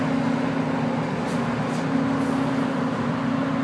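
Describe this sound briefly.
Cummins ISL-G natural-gas engine of a NABI 40-LFW city bus, heard from inside the passenger cabin, running at a steady low pitch, with a few light knocks.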